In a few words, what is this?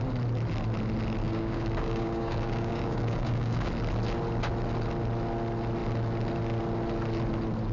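car engine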